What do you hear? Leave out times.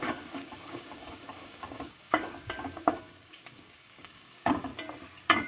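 Mustard and fenugreek seeds crackling in hot oil in a steel pan.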